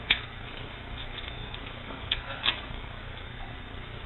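A few faint clicks and taps of small-parts handling as the grips are worked off a Charter Arms .38 Special revolver, over a faint low hum.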